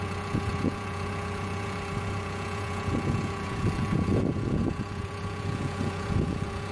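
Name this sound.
dozer engine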